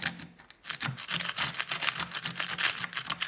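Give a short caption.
A flat-tipped screwdriver scraping and chipping thick rust crust off a corroded First World War Mannlicher ersatz bayonet, in runs of quick gritty strokes broken by short pauses.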